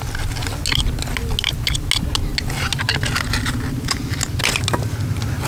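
Oyster shells clicking and scraping as they are pried open with a screwdriver and a shucking knife: irregular sharp clicks, thickest in the middle stretch, over a low steady rumble.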